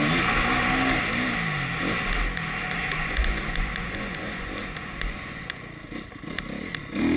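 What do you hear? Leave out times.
Honda CRF single-cylinder four-stroke motocross bike ridden hard on dirt. It opens up in about four bursts of acceleration, the engine note rising and stepping through the gears, with quieter off-throttle stretches between.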